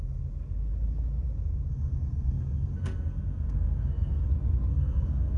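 Low engine and road rumble inside the cabin of a 2014 Mazda 3, growing louder as the Skyactiv four-cylinder accelerates under load. During this pull the engine is misfiring on cylinder 3, which the mechanic traces to a failing ignition coil.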